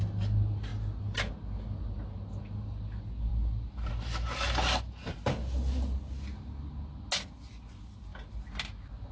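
Dry lasagna sheets being handled: rustling and scraping as stiff pasta sheets are pulled from their cardboard box and laid into a ceramic dish, with scattered light clicks and one loud sharp crack about three quarters of the way through.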